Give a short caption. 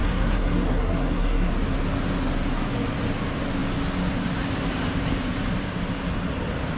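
A vehicle engine running steadily with a low drone, over the general noise of street traffic.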